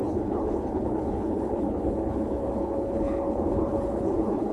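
Steady road and engine noise inside a moving car's cabin, with a faint steady whine that comes in about a second in and fades shortly before the end.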